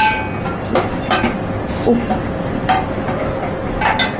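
Steel spoon clinking and scraping against a steel cooking pot while chicken pieces are stirred: a string of irregular metallic clinks, the first ringing briefly just after the start.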